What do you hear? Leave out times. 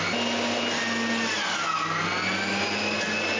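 Electric centrifugal juicer running as orange is pushed down its feed chute, the motor's whine dipping and rising in pitch under the load.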